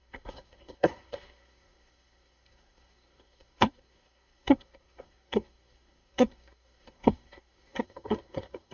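Scattered light clicks and knocks at irregular intervals, with a quicker cluster near the end: hands handling parts of a home embroidery machine.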